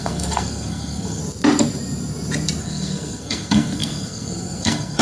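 Sharp clicks and metallic taps from pliers being handled around a refrigerator compressor, about five scattered strikes, the loudest near the end.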